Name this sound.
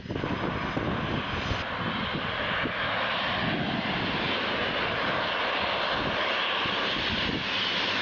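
propeller aircraft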